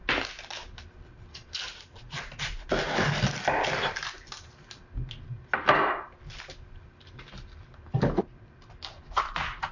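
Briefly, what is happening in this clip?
Kitchen knife cutting cauliflower on a wooden cutting board: irregular knocks of the blade on the board, with a few longer cuts through the stalks.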